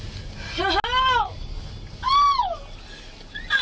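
A woman's voice letting out two high-pitched wailing moans, each rising and then falling in pitch, the first about half a second in and the second, higher one past the middle.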